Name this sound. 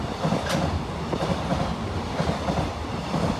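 freight train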